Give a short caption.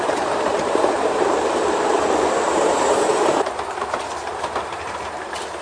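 O gauge model train running along the track, its wheels rattling and clicking over the rails, growing steadily louder as it approaches.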